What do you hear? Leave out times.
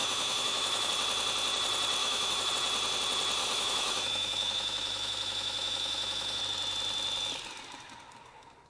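Robert Sorby ProEdge belt sharpener running, with a plane iron held against its abrasive belt.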